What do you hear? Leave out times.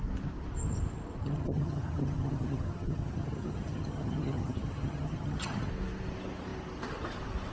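Street traffic noise with a steady low vehicle hum, overlaid by gusts of wind buffeting the microphone.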